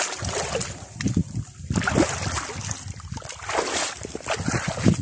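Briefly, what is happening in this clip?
Gusts of wind buffeting the microphone, rising and falling, with water splashing as a person wades out of a shallow pond.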